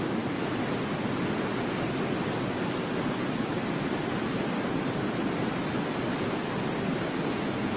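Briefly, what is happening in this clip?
A waterfall rushing in a steady, unbroken wash of falling water, with no pauses or changes.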